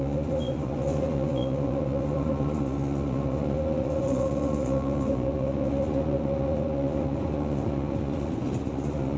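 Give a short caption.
Car driving at speed along an open road: a steady drone of tyre and engine noise, with a hum that creeps slowly upward in pitch.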